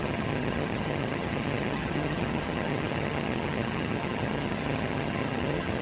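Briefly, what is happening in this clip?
American Standard heat pump outdoor unit running in heat mode: a steady hum under the even rush of air from its spinning three-blade fan.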